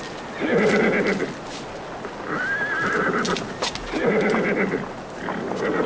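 A horse whinnying in repeated short calls, four in all, about a second or so apart.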